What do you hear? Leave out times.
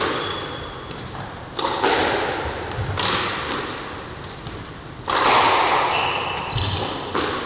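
Squash rally.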